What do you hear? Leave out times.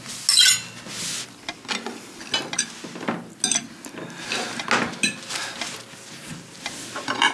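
Cutlery clinking and scraping against plates during a meal.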